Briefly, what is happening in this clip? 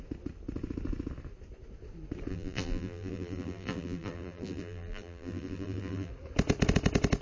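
Repeated bursts of rapid fire from skirmish-game guns at close range.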